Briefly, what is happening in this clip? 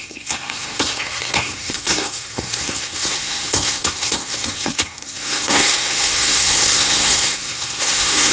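Dry corn and sugarcane leaves and stalks rustling and crackling as someone pushes and pulls through them.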